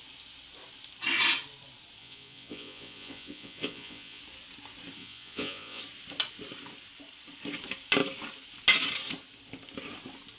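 Metal spoon stirring fried chicken pieces into a spiced onion-tomato masala in a metal pan, faint, with a few louder scrapes against the pan over a low, steady sizzle.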